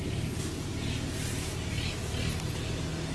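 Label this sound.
tractor engine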